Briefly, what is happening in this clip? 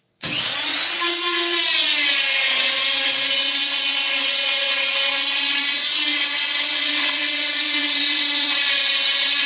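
Electric router cutting the lock pocket in an aluminum door stile through a clamped template.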